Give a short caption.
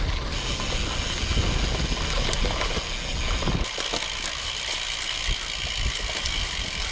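Carbon gravel bike ridden over dirt forest singletrack: tyres rolling over dirt, leaves and roots, with the bike rattling and wind rushing on the microphone.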